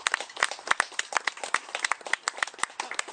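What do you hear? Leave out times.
Small audience clapping by hand.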